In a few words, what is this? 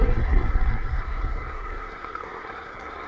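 thunder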